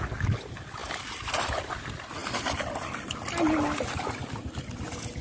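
Shallow water splashing and sloshing unevenly as bare feet wade and hands grope through it among floating water hyacinth.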